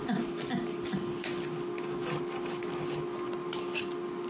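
Table knife sawing through the crisp crust of an air-fried calzone, with sharp clicks of the knife and fork against a ceramic plate, most in the first second and a half. A steady hum runs underneath.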